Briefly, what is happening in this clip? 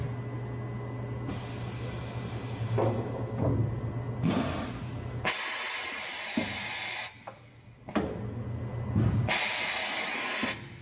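Johnford VMC-2024 vertical machining center humming steadily.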